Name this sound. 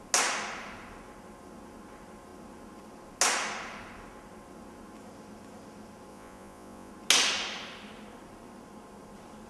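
crack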